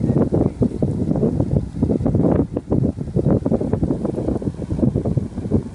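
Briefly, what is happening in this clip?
Low, uneven wind rumble on the microphone.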